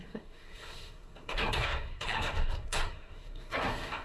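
An apartment door being opened: a few knocks and clicks from the lock and handle, with handling rustle between them.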